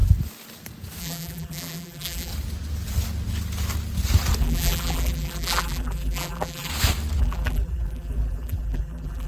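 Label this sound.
leaves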